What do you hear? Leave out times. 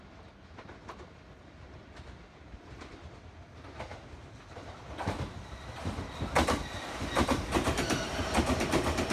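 JR East Series 255 electric limited express passing through a station at speed without stopping.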